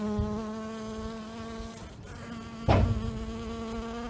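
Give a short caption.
European honeybees buzzing in flight close by.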